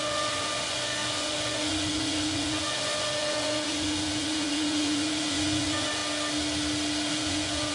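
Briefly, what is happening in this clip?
CNC router spindle running steadily while its bit carves a decorative profile into a solid wood door panel: a constant machine hum with the hiss of wood being cut.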